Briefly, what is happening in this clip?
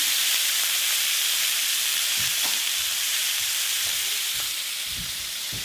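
Two steaks searing in a hot stainless steel pan with no oil, sizzling steadily.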